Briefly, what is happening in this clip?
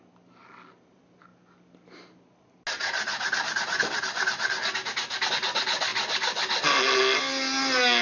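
Small handheld rotary tool cutting into the wood and filler of a rifle stock.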